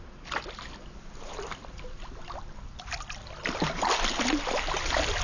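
Water splashing and irregular handling noises as a freshly netted brown trout is worked free of the hook, getting busier and louder from about one and a half seconds in.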